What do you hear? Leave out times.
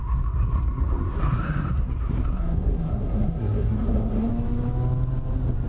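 A 2005 Mazda RX-8's Renesis two-rotor rotary engine under hard track driving, heard from inside the cabin.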